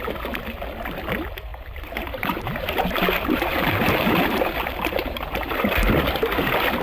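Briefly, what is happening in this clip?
A hooked fish thrashing and splashing at the water's surface as it is brought to a landing net, in irregular bursts of splashing that come and go.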